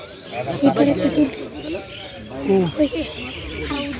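Voices of several people talking, loudest about a second in and again near three seconds in.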